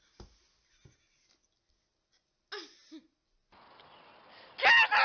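Near quiet with a few faint knocks and one short vocal sound. Then a steady outdoor hiss starts, and near the end a girl's voice breaks out in two very loud, high-pitched bursts.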